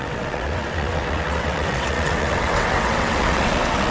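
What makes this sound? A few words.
surf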